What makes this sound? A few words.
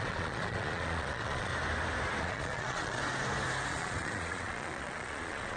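ocean waves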